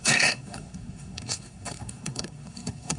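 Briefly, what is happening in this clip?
Metal teaspoon tapping and breaking into a crust of hard snow: small crackles and clicks.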